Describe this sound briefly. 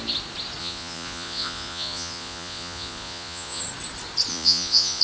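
Small songbirds chirping in quick repeated series of short high notes over the steady rush of a flowing stream.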